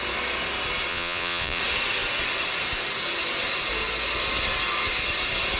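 Power miter saw cutting through a thick block of reclaimed oak beam, the blade running steadily in one long continuous cut.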